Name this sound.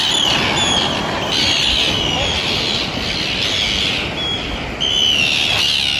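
seabird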